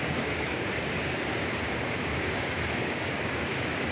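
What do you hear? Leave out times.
Floodwater rushing down a street as a fast torrent, mixed with heavy rain: a loud, steady, unbroken roar of water.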